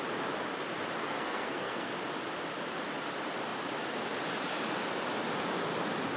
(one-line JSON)
{"title": "Boneyard Beach (Bulls Island), Lighthouse Rd, Awendaw, SC, USA - Boneyard Beach (Bull Island)", "date": "2018-09-21 13:30:00", "description": "Recording of Boneyard Beach on Bull Island near Charleston, SC. I used a pair of omni Uši Pro microphones running through a Zoom H5.", "latitude": "32.91", "longitude": "-79.58", "altitude": "2", "timezone": "America/New_York"}